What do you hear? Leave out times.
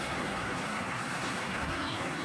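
Minibus passing close and driving away.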